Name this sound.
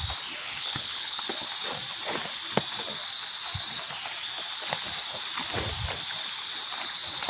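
insects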